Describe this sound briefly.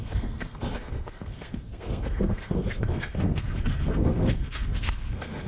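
Running footfalls on a dirt and gravel road, picked up close by a camera carried on a running person, as a fast, uneven stream of crunching steps over a low wind rumble on the microphone.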